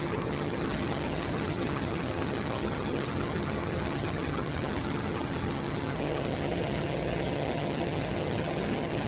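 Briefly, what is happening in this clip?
Mountain river running over boulders.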